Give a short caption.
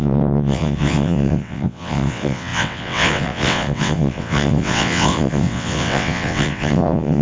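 Radio-controlled monster truck driving over dirt in uneven bursts of throttle.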